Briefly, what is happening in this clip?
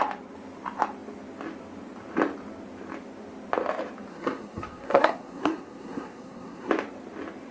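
Close-miked crunching of dry grey eating clay (black hole nakumatt).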